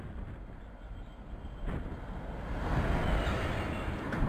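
Class 66 diesel locomotive with its two-stroke EMD engine hauling a freight train past the platform. The rumble of the locomotive and its wagons builds and grows much louder about two and a half seconds in as the train goes by.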